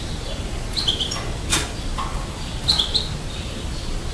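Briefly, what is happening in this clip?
Wild-caught European goldfinch giving short, high chirps, with a few light clicks of the caged bird moving about.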